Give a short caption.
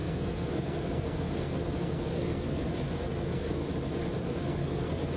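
Steady drone of a McDonnell Douglas MD-90's rear-mounted IAE V2500 turbofans and airflow, heard inside the passenger cabin in flight, with a constant low hum.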